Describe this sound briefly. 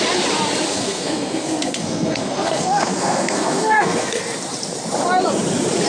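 Surf washing up on a sand beach, a steady rushing noise, with several people's indistinct voices talking over it.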